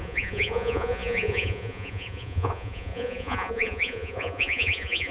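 Ducklings and goslings peeping: many quick, high chirps overlapping throughout, with two longer, lower calls underneath.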